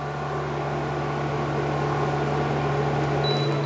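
xTool P2 55W CO2 laser cutter running a cut: a steady mechanical hum of its fans and air assist, swelling slightly at first. About three and a half seconds in, a low rumble drops out and a thin high tone starts.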